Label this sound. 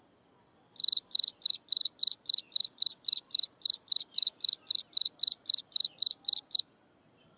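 insect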